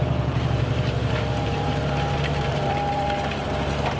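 Fendt 1050 Vario tractor's six-cylinder diesel engine running steadily under load as it pulls a Farmet Softer 11 disc harrow, with the harrow's discs scraping and cutting through the soil.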